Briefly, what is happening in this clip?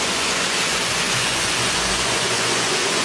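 A steady hiss, even and unchanging, with no distinct clicks, tones or rhythm in it.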